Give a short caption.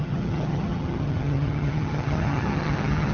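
City street traffic.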